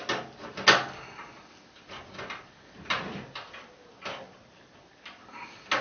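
Irregular clicks and knocks of a case fan being handled and screwed into a PC case. The sharpest knock comes about a second in.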